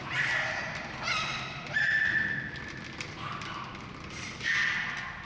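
A toddler's short, high-pitched squeals, about five in a row, the loudest about one and a half seconds in, over the light thud of small running footsteps.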